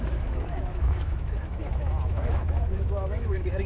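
Motorcycles rumbling low and steady under the chatter of people nearby, the voices clearer in the second half.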